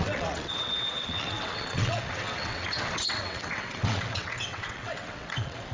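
Table tennis rally: the celluloid-type ball clicking off bats and the table in quick, irregular strokes, over the chatter of other players and spectators.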